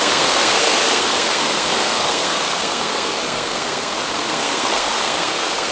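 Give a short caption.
Wind rushing in a steady hiss, strongest in the high range.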